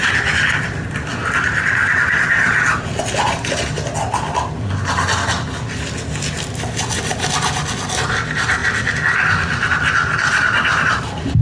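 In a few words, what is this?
toothbrush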